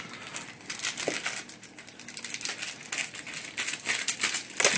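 Yu-Gi-Oh booster packs' foil wrappers crinkling and clicking against each other as they are shuffled by hand, a little louder near the end.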